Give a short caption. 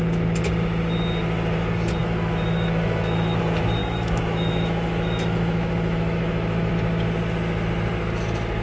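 Yanmar EG83Y tractor's diesel engine running steadily under load while pulling a plough through paddy soil.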